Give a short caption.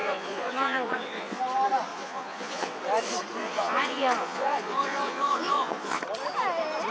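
Voices talking throughout, with a few sharp knocks of a hard cricket ball.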